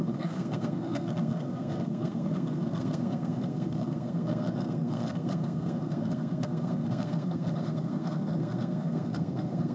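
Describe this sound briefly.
Steady drone of an airliner cabin in flight: jet engines and rushing airflow, heard from inside the cabin, with a few faint ticks.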